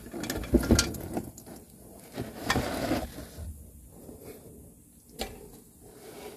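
Socket ratchet clicking in quick, even strokes for about the first second as a fastener is worked under the Kawasaki Mule, then rubbing and scraping from handling under the vehicle and a single sharp knock.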